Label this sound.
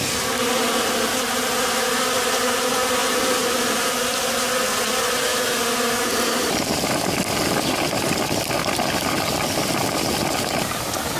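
insect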